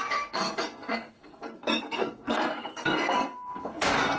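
Metal hand tools clinking and clattering in a bin as someone rummages through them, then one loud smashing blow from a swung tool about four seconds in.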